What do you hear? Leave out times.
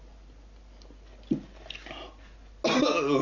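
A man inhaling sambuca vapours through a straw from an upturned snifter.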